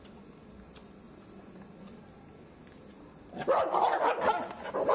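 Street dogs barking and yelping at close range, breaking out suddenly about three and a half seconds in after a quiet stretch, in short sharp calls.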